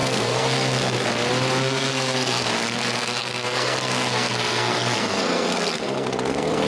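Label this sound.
string trimmer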